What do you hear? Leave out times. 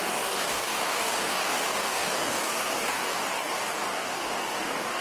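Strong typhoon wind rushing through the foliage of the trees.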